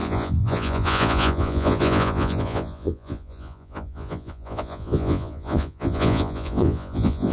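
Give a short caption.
Irregular rustling and scraping as a yellow flexible gas line is pulled by hand up through the plastic sheeting under a house.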